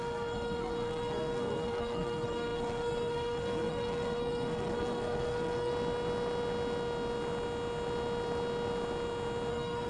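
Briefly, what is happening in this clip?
Electric pusher motor and propeller of an FT Versa Wing flying wing heard from its onboard camera, a steady whine at constant cruise throttle, with wind rushing over the airframe.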